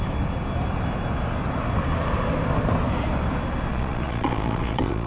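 Wind rumbling on the microphone of a moving bicycle, steady throughout, with two sharp clicks about half a second apart near the end, the second louder.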